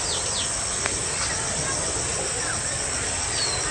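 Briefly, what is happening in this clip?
Countryside ambience: a steady high insect drone with scattered short bird chirps, over a low steady rumble.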